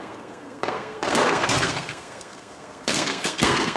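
Aerial fireworks shells bursting: sharp bangs, each followed by a dense crackle that dies away. Two bursts come about a second in and two more about three seconds in.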